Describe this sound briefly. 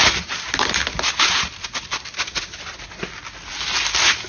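Hands handling a skate helmet and plastic-shelled knee and elbow pads with fabric straps.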